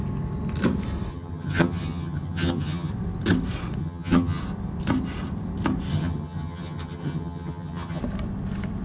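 Knife chopping spinach leaves on a wooden cutting board: seven even strokes a little under a second apart, stopping about five and a half seconds in, over a faint steady hum.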